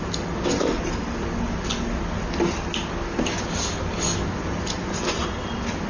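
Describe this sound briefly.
Rice, dal and pork-fat curry squished and kneaded together by hand on a plate.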